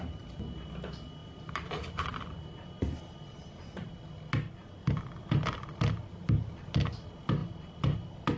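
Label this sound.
knife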